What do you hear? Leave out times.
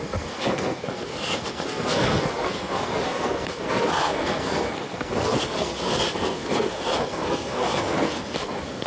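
A horse shifting and stepping in soft arena dirt under a rider.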